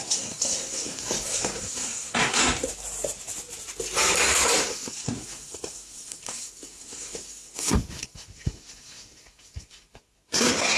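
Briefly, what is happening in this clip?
German Shorthaired Pointer puppy sniffing and snuffling in irregular bursts, with a few knocks and scrabbling sounds.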